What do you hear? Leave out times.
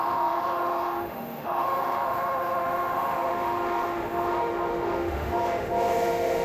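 Amtrak passenger train with two diesel locomotives, its multi-chime air horn sounding two long blasts.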